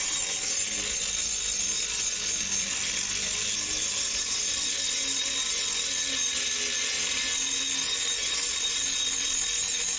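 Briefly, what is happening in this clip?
Angle grinder with an abrasive disc grinding the rusted steel of a meat cleaver blade: a steady, loud, high grinding hiss.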